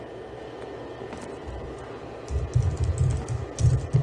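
Typing on a computer keyboard: a quiet couple of seconds, then a quick run of keystrokes starting about two and a half seconds in.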